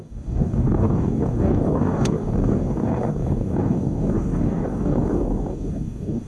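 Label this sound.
wind noise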